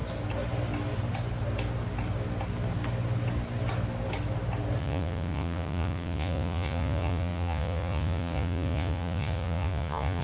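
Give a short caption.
Steady low hum with a regular light ticking running through it.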